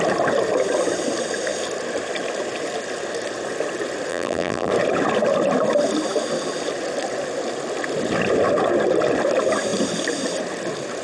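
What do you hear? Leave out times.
Underwater recording of air bubbling from sea-walking dive helmets and breathing gear.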